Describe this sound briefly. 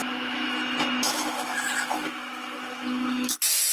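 Power tools at work on a part.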